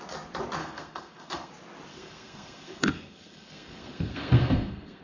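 Metal parts of a hydraulic ram being handled as an end cap is fitted and turned onto the ram rod: light clicking and scraping, a single sharp click about three seconds in, then a heavier knocking around four and a half seconds in.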